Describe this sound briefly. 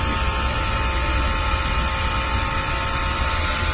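Small Tamiya-type DC motor of a homemade mini fogging machine running steadily with a thin, even whir.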